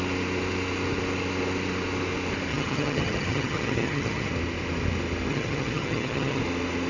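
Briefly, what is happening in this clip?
Triumph Explorer motorcycle engine running under way.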